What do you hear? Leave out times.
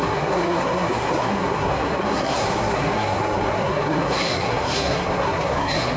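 Cabin of an MTR M-Train electric multiple unit running in a tunnel: a steady loud rumble of wheels and running gear under a motor whine that falls in pitch as the train slows towards a station.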